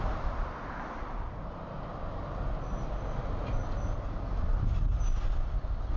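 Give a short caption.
Renault diesel lorries driving past on the road with other traffic.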